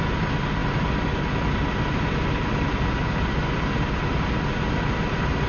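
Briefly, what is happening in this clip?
Heavy-duty tow truck's diesel engine running steadily with the bus hooked to its underlift, with a faint steady high whine over the engine's even rumble.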